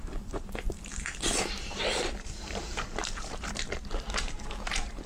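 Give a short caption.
Two people biting and chewing sauce-glazed chicken wings close to the microphone: many quick, irregular sharp clicks and smacks of teeth pulling meat from the bone.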